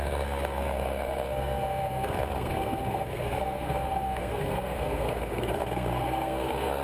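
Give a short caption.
Honda MB100's single-cylinder two-stroke engine running under way, heard from the bike itself.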